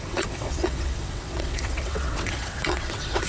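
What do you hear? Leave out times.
Close-miked chewing and biting of crunchy food.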